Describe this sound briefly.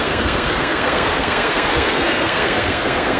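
Ocean surf breaking and washing up a sandy beach.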